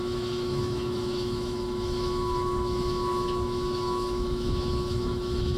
hills north of Lompoc, California, United States - PXP Purisima 71
Oil derrick in operation.